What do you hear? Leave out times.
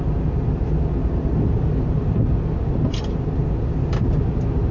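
A 1-ton refrigerated box truck's engine idling, heard from inside the cab as a steady low hum with a few sharp clicks and knocks.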